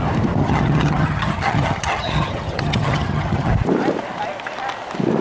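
A horse's hoofbeats on the sand arena footing, irregular at first, as it lands from a jump and canters on, slowing to a trot. A low rumble under them stops about three and a half seconds in.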